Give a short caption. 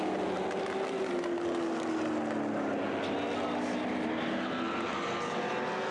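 Several demolition derby car engines running and revving at once, their pitch falling and rising as the cars slow and speed up on the track.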